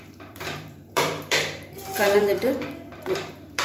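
Stainless steel slotted spoon stirring a thick curry in a metal pressure cooker, with sharp metal clinks of spoon against pot: two close together a little over a second in, and one more near the end.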